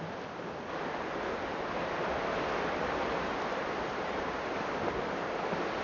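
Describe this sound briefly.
Sea surf washing and breaking over the rocks of a rocky shoreline.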